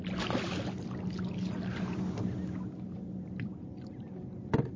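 A hooked redfish thrashing and splashing at the water's surface beside the boat, loudest for the first two and a half seconds and then dying down. A single sharp knock near the end.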